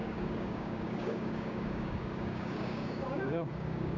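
A steady mechanical hum of shop machinery, with a voice heard briefly and faintly near the end.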